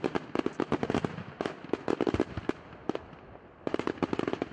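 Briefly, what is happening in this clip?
Daytime aerial fireworks.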